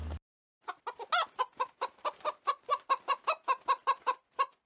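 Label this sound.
chicken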